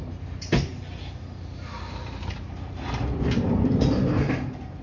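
Hollow knocks and a low booming rumble from the floor and walls of an empty semi-trailer as a person climbs up into it. Two sharp knocks come near the start, and the louder rumble builds about three seconds in and fades out near the end, over a steady low hum.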